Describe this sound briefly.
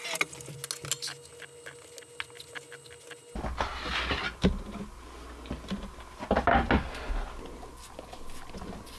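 Scattered light clicks and knocks of kitchen handling.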